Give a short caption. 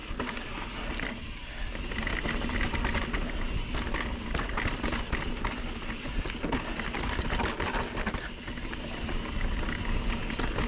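Mountain bike ridden over rough trail: a constant low rumble of wind on the microphone with tyre noise and dense, irregular clattering and rattling from the bike.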